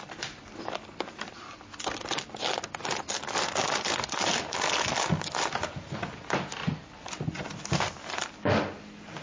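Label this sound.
fabric rustling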